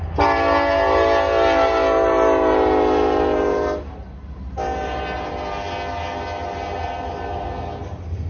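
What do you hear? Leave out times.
Nathan K5LLA five-chime air horn on a Union Pacific diesel locomotive sounding for a grade crossing.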